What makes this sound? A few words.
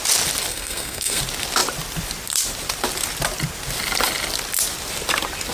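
sticks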